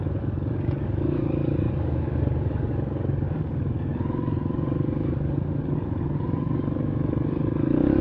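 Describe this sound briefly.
Honda CRF230 single-cylinder four-stroke trail-bike engine heard from on the bike, its revs rising and falling as it rides the dirt track.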